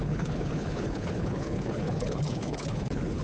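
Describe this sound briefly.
Inside a Škoda Felicia, the engine idles.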